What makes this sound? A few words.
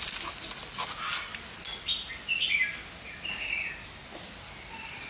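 bird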